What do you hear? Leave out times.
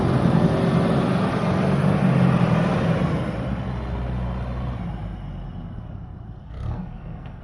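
Kubota M6040 tractor's diesel engine working under load in mud, its pitch rising and falling as it revs up and eases off.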